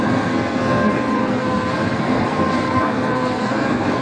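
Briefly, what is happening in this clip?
Air-resistance rowing machine's fan flywheel whirring steadily under continuous rowing: a rushing noise with a steady whine over it.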